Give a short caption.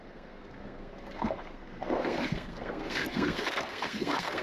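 Shallow mountain stream running over rocks.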